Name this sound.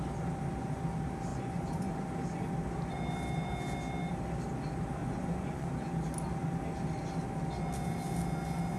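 electrocautery unit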